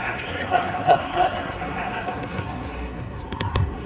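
Shouting voices, typical of coaches calling to the judokas, carrying through a sports hall during a judo bout. A heavy thud comes near the end as a judoka goes down onto the tatami mats.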